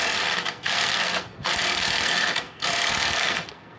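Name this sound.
impact wrench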